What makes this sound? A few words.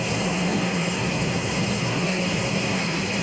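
fire engine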